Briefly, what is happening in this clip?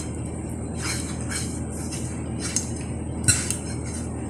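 Fingers rubbing oil over a clear glass pie dish, with scattered short taps and knocks of the glass dish against the hand and table.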